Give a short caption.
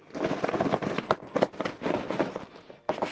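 Cardboard boxes shaken hard, the inner carton knocking and scraping inside the outer box in several bursts of crackling clatter with short gaps. The inner carton is jammed because the outer box is dented.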